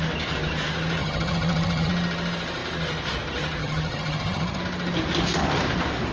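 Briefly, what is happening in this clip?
Autocar ACX natural-gas front-loader garbage truck with a Heil Freedom body running its engine and hydraulics with a steady low hum as its front forks lift a steel dumpster over the cab.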